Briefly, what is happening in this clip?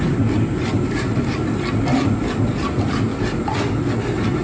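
Metal spoon stirring egg and condensed milk mixture in a metal pot, scraping steadily against the bottom and sides.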